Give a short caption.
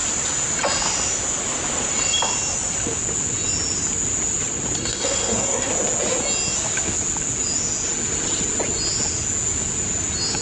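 Steady high-pitched drone of forest insects.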